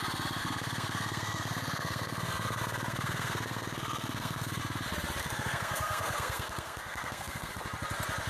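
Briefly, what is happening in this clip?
Small engine of a modified off-road riding lawn mower running as the mower is driven over rough ground.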